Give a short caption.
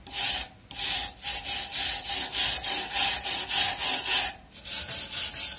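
Flat hand file scraping across the rusty steel head of an axe clamped in a bench vise. After a quieter start with a few light clicks, quick continuous filing begins.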